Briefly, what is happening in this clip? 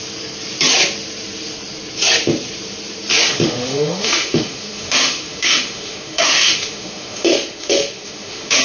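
Metal spatula scraping and striking a large metal wok while stir-frying a big batch of fried rice.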